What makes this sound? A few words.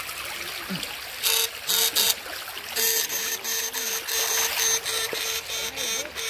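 electrofishing shocker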